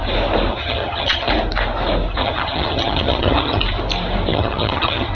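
Close-miked chewing of tender braised duck feet, wet mouth and lip sounds with a few sharp clicks and smacks.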